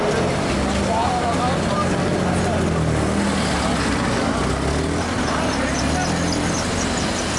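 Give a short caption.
A motor vehicle engine runs steadily under general street noise.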